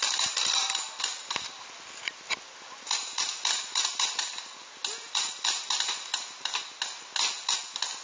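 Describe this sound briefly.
Paintball markers firing.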